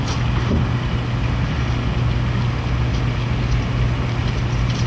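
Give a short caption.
Water rushing and splashing into a concrete fish-hatchery tank, churning the surface to foam, over a low steady hum, with a few light knocks scattered through.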